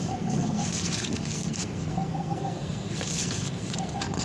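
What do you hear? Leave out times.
Paper pages of a sticker book being turned and rustled, with a few short, sharp rustles. Faint bird calls repeat throughout.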